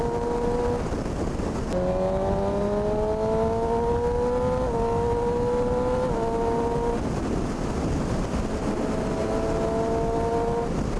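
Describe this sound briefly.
2007 Suzuki GSX-R 600's inline-four engine breathing through an aftermarket exhaust, pulling hard in several rising sweeps, each cut short by a sudden drop in pitch as it shifts up a gear. Wind rushes over the helmet microphone throughout.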